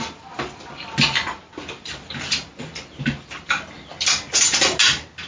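Eating sounds from people eating crab and snails in coconut milk by hand: irregular mouth smacks and clicks, with a cluster of louder ones about three and a half to four and a half seconds in.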